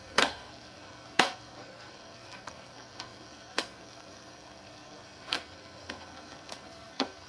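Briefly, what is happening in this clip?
Scattered sharp clicks and light taps, about six distinct ones spread unevenly over the stretch, as vinyl wrap film is handled and pressed down flat onto a fiberglass hood.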